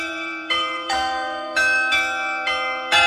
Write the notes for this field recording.
Beffroi de Bergues - Département du Nord, Maître carillonneur : Mr Jacques Martel